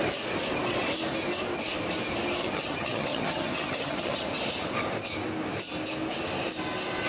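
Heavy truck traffic on a steep hairpin: big diesel engines running under load with a steady rumble and frequent clattering.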